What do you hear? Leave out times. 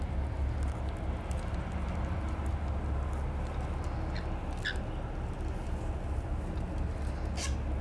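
Rainbow lorikeets on a windowsill.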